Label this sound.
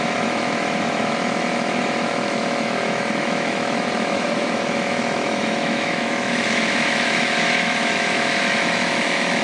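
small engine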